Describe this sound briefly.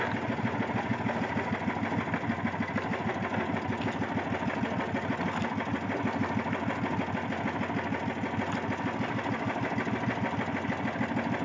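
Small engine of a motorized outrigger fishing boat running steadily at constant speed, a fast even chugging.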